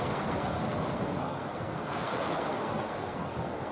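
Sea water sloshing and lapping, with wind noise on the microphone; the water swells louder about two seconds in.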